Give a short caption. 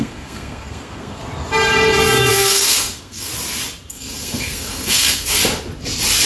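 A few small metal clicks as starter-motor parts are handled.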